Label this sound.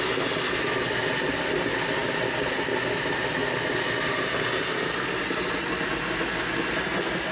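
kitchen noise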